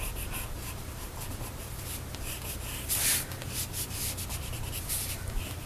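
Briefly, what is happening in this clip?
Colored pencil scratching lightly on watercolor paper in many short strokes as it traces outlines, with a couple of louder scrapes.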